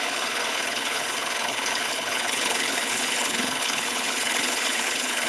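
Mini lathe running and turning a bar of 12L14 free-machining steel: a steady, even scraping hiss of the cutting tool on the spinning bar over the lathe's motor.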